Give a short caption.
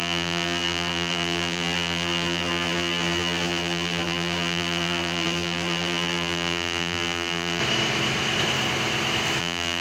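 Fishing trawler's engine running steadily: an even, unbroken drone with a steady high whine over it.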